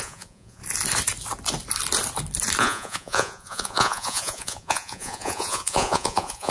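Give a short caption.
Pink fluffy slime being pulled out of its plastic tub and stretched by hand, giving sticky crackling and tearing sounds.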